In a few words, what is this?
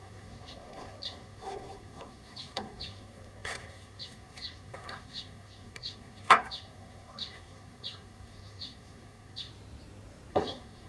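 lawnmower parts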